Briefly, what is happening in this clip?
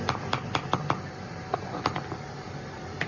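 Hand hammer striking the steel yoke of a truck drive shaft's universal joint as its parts are knocked into place.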